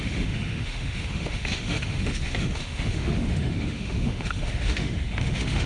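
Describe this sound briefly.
Mountain bike riding down rocky, rooty dirt singletrack, heard from a camera mounted on the bike: a steady low rumble of wind buffeting the microphone and knobby tyres rolling over dirt, with frequent sharp clicks and knocks of the bike rattling over rocks and roots.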